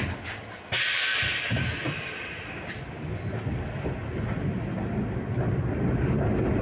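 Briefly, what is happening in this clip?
LVS-86K tram pulling away from a stop: a thump.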